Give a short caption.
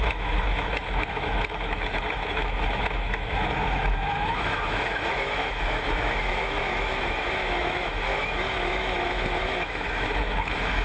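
Dirt late model race car's V8 engine heard from inside the cockpit, running loud without a break, its pitch rising and falling as the throttle is worked.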